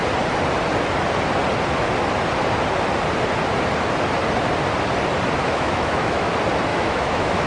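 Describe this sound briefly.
Shallow rocky river rushing over a small cascade and rapids: a steady, even rush of water that does not change.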